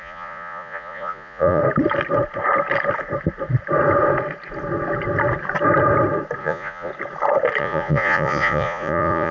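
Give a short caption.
Underwater sound as heard by a camera below the surface: muffled knocks and handling noise over a steady droning hum.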